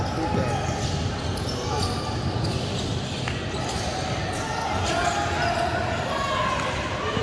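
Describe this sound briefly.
Basketball dribbling and bouncing on a hardwood gym floor during play, amid steady talk and calls from players and spectators in a large indoor hall.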